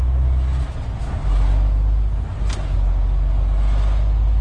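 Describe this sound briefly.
MAN TGX 470 truck's six-cylinder diesel engine and road noise heard from inside the cab while driving: a steady deep rumble that swells and eases, with a few short knocks.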